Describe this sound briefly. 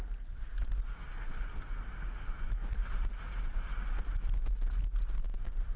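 Wind buffeting a helmet-mounted camera's microphone during a fast downhill mountain bike run, with a steady low rumble and the bike rattling and clattering over the dirt trail.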